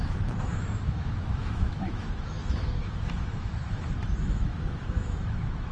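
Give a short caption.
Open-air ambience: a low rumble of wind on the microphone with scattered short, high bird chirps.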